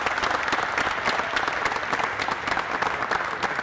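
A small crowd applauding in a large, bare room, with dense steady clapping that cuts off suddenly at the end.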